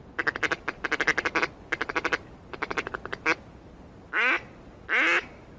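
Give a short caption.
Duck call (манок) blown in a quacking sequence to draw passing ducks to the decoys. It goes from a few single quacks into fast runs of quacks.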